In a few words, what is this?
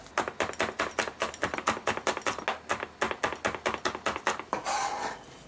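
kitchen utensils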